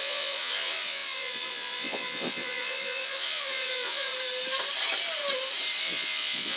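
Angle grinder grinding steel: a steady, loud high-pitched hiss over a motor tone that wavers up and down in pitch as the load on the disc changes. It is knocking down sharp edges on steel parts before welding.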